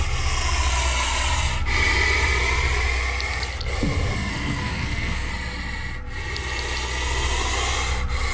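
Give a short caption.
Puff adder hissing.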